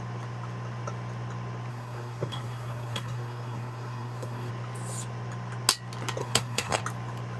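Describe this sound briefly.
Glass beer bottle being handled and worked open.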